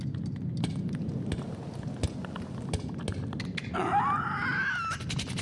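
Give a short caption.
Live audience clapping and cheering.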